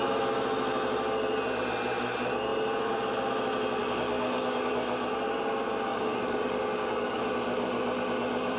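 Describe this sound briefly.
Gemini Taurus 2 ring saw running steadily, its thin diamond separating blade cutting a curve through a glass disc under its water feed.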